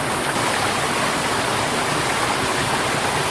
種瓜坑溪, 埔里鎮桃米里, Taiwan - Stream sound
Stream sound
Zoom H2n MS+XY
Puli Township, Nantou County, Taiwan